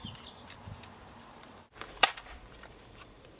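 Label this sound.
impact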